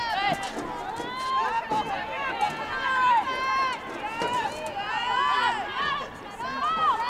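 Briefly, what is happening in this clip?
Several high women's voices shouting and calling out over one another, no words clear, with a few sharp clicks scattered through.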